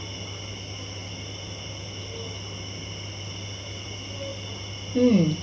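A steady, high-pitched background chorus of insects, with a low hum beneath it. A woman's voice begins near the end.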